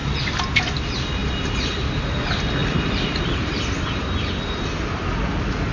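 Many small birds chirping in short scattered calls over a steady low rumble.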